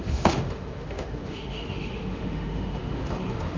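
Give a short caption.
Cardboard packaging and a plastic CCTV camera being handled while the camera is pulled out of its box.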